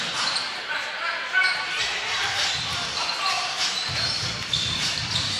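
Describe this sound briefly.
A basketball dribbled on a hardwood gym floor during live play, with indistinct voices of players and spectators echoing in the gym.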